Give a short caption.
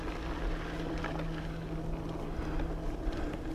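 Specialized Camber Comp 650b mountain bike rolling along a rocky dirt singletrack: tyre and trail rumble with scattered knocks and rattles from the bike. Under it runs a steady low hum that drops out briefly a few times.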